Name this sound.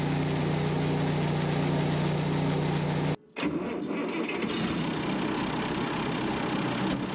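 engine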